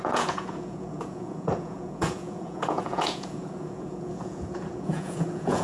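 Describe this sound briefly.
Kitchen clatter as a glass blender jar and other things are handled and set down on the counter: a string of knocks and clunks.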